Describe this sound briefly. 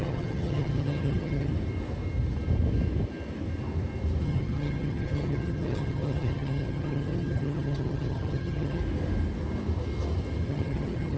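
Coal train's hopper wagons rolling past at close range: a steady low rumble of steel wheels on rail.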